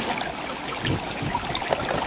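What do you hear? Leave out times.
Small creek trickling under snow and ice, a faint steady flow of water.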